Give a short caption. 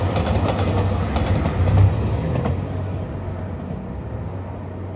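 JR Shikoku 2700 series diesel limited express passing at speed: its diesel engines run with a steady low hum while the wheels clack over the rail joints.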